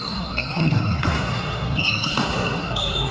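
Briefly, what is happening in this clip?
Court shoes squeaking on a polished sports-hall floor during badminton play, many short high-pitched chirps overlapping, with a few sharp racket-on-shuttlecock hits.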